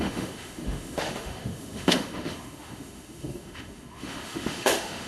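Distant fireworks and firecrackers banging at irregular intervals, five or so bangs with the loudest about two seconds in, over a steady low rumble.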